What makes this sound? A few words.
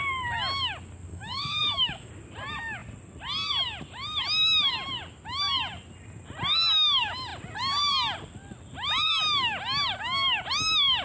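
kitten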